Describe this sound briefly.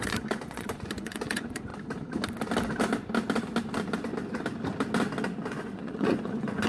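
Summer toboggan sled running fast down a metal trough: a steady rumble with frequent rattles and sharp knocks from the sled jolting in the channel.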